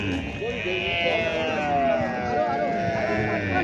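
Several cattle mooing and bawling, their drawn-out calls overlapping one another.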